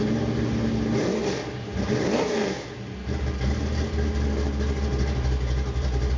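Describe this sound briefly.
A 1955 Chevrolet wagon's 360 small-block V8 is idling steadily.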